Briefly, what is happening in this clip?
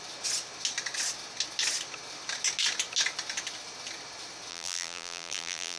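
Aerosol rattle can of camo spray paint hissing in a string of short, quick bursts, some in rapid clusters, as thin lines of paint are laid down.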